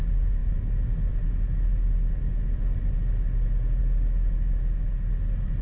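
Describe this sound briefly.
Steady low rumble of a car driving along a snow-covered road, engine and tyre noise heard from inside the cabin.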